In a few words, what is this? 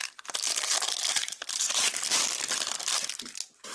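card pack wrapper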